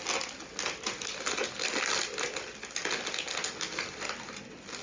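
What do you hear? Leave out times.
Snack packaging crinkling in irregular crackles as it is handled and opened.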